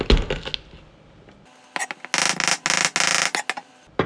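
Garlic cloves being crushed under the flat of a kitchen knife on a wooden cutting board: a quick cluster of cracks and knocks, then about two seconds in a louder run of rapid knife-on-board clatter and scraping lasting about two seconds.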